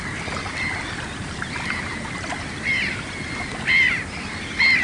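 Great crested grebes calling: short, high piping notes repeated about once a second from about one and a half seconds in, over a steady low splashing and lapping of water.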